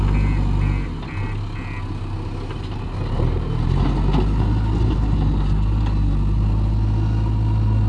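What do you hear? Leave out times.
JCB 3DX backhoe loader's diesel engine running while working, its note rising and falling with the load.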